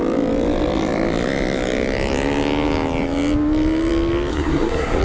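Benelli TNT 600i inline-four motorcycle engine running under way. Its pitch climbs slowly and steadily as the bike gains speed, then eases off slightly near the end.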